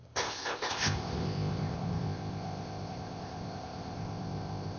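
GMC pickup truck's engine started: a brief crank, then it catches and runs at raised revs before settling to a steady idle about two seconds in.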